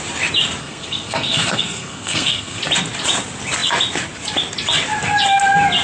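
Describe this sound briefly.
Kitchen knife chopping a carrot on a wooden cutting board, a sharp tap with each cut.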